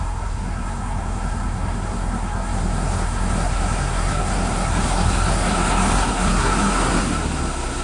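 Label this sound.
tractor engine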